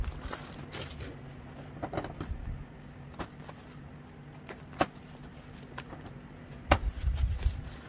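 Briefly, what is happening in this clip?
Hands handling and opening a taped cardboard shipping box: irregular scrapes, taps and rustles of cardboard and packing tape, with a few low thumps.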